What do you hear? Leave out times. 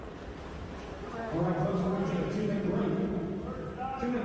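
Voices talking and calling out in a reverberant indoor pool hall.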